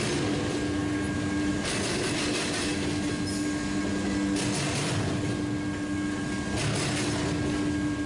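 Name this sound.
freight train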